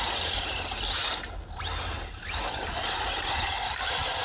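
Arrma Typhon 3S brushless 4x4 RC buggy running, its drivetrain whirring and rattling in two stretches with a short drop in between.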